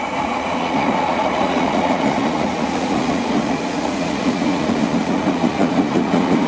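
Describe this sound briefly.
Electric trains running through station platforms one after another, the steady rumble and clatter of wheels on rails.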